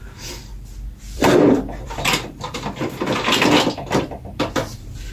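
Kitchen drawer or cupboard being opened and rummaged through: a sharp knock about one and a half seconds in, then a couple of seconds of rattling, and a few light clicks near the end.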